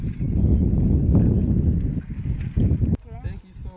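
Wind buffeting the microphone with a loud, low rumble that stops abruptly about three seconds in, followed by a brief voice near the end.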